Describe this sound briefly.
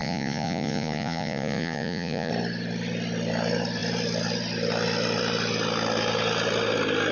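John Deere 5050D tractor's three-cylinder diesel engine running steadily under load while pulling a rotavator through flooded mud.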